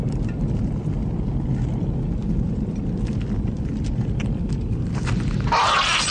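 A steady low outdoor rumble, broken near the end by a sudden loud outburst of a dog snarling and barking, in short noisy bursts.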